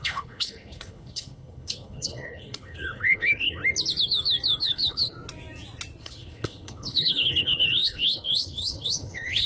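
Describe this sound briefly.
White-rumped shama singing: loud, varied phrases of rapid repeated notes and trills.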